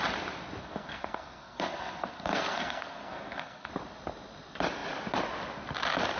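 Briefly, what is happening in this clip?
Neighbourhood consumer fireworks going off.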